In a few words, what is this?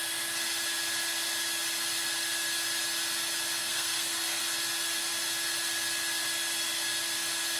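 hair dryer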